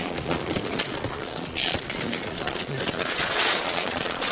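Plastic wrapping of a compressed clothing bale rustling and crinkling as the bale is cut open and the wrap torn off. There are a few sharp clicks near the start, and the crinkling grows louder in the second half.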